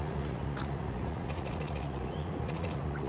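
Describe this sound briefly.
Steady low engine hum.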